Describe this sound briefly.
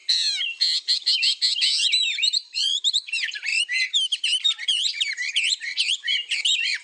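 Several songbirds chirping and singing at once in a dense, continuous chorus of overlapping quick warbles and chirps.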